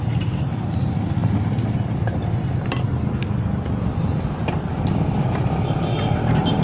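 Steel cooking pots and utensils at an idli stall clinking a few times over a steady low rumble.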